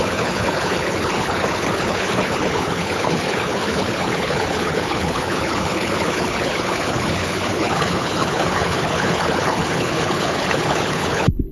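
Small mountain stream running over rocks: a steady rush of flowing water. Near the end it cuts suddenly to a muffled, low underwater rumble.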